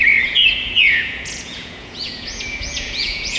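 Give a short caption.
Birds chirping and singing in a busy chorus.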